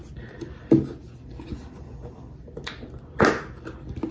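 Plastic squeeze bottle of maple syrup being handled, its cap giving sharp clicks. There is one about a second in and a louder one about three and a half seconds in, with faint handling noise between.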